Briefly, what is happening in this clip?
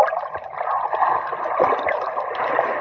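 Underwater sloshing and gurgling heard muffled through a camera's waterproof dive case.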